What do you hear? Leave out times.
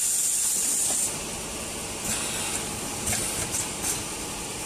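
Automatic vertical liquid packing machine for cooking oil running through its cycle.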